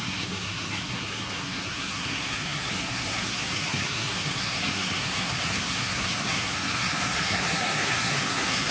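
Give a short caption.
Yanmar AW82V rice combine harvester running steadily, with a faint wavering whine that climbs slowly as the machine grows a little louder.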